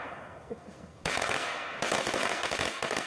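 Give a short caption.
Strings of firecrackers going off in a burning pile on the ground: rapid runs of sharp bangs in two long bursts.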